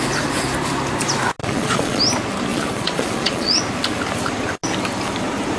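Puppies eating grilled fish off a banana leaf: scattered wet chewing and smacking clicks over a steady background hiss, with a few short, high rising chirps. The sound cuts out for an instant twice.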